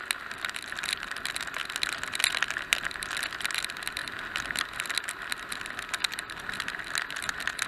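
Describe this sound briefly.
Riding noise of a motorcycle at road speed in a downpour: a steady rush of wind and wet road, with a dense crackling patter of raindrops striking the action camera.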